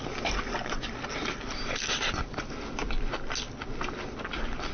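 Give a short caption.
Close-miked chewing of soy-marinated salmon and rice: wet mouth sounds with many short, irregular clicks and smacks.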